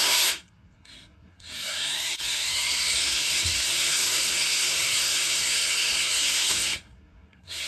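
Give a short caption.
DeWalt 20V MAX cordless drill boring a set-screw hole in the mount of an RV screen-door cross bar, run in several pulls of the trigger. A short burst comes first.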